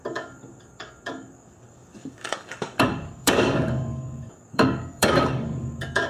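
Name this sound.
hammer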